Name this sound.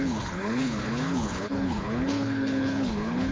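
snowmobile engine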